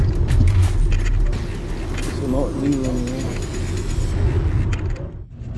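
Wind and road noise on a camera riding on a moving bicycle, a steady low rumble with scattered clicks and rattles, and a brief voice-like sound about two and a half seconds in. The noise drops away suddenly about five and a half seconds in.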